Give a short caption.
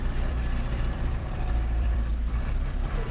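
Zetor 7011 tractor's four-cylinder diesel engine running steadily under way, heard from inside the cab.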